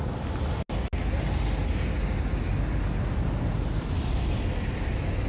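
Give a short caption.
Steady low rumble of wind on the microphone and road traffic.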